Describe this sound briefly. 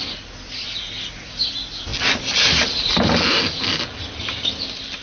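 Birds chirping throughout.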